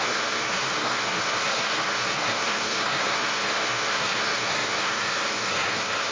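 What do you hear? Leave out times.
Heavy rain falling on the open water of a large reservoir, a dense steady hiss.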